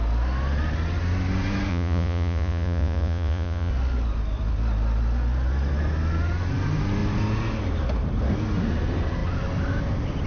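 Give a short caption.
Suzuki Bandit 1200's inline-four engine pulling away and accelerating.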